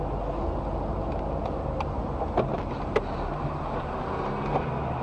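Car engine and road noise heard from inside a car: a steady low hum with a few light ticks.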